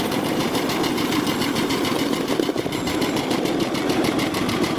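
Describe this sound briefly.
Live steam scale model of ET&WNC No. 12, a 4-6-0 steam locomotive, running along the track at speed, its exhaust chuffing in a fast, even beat.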